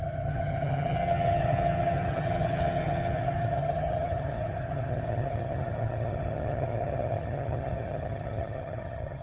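Several BNSF diesel-electric locomotives passing close at speed. The engines rumble, loudest about a second in, and a steady whine runs over them, both easing as the units go by.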